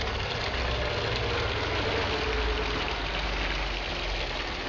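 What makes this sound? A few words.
running water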